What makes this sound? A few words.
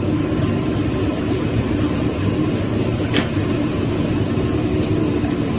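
shower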